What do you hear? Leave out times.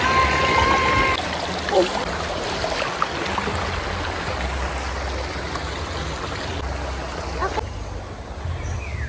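River water running and lapping against rocks, a steady rushing.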